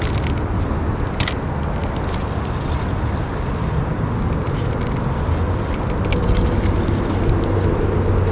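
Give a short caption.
Motor traffic passing: a steady low rumble with engine notes that slowly rise and fade, and a few sharp clicks over it.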